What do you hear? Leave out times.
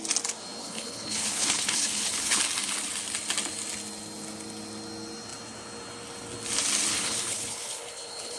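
Vacuum cleaner running with a steady motor hum, with repeated surges of crackling and rattling as it sucks up dirt and grit.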